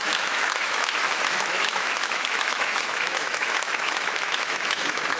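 Audience applauding: many hands clapping steadily in a large hall, with a man's voice starting up over it near the end.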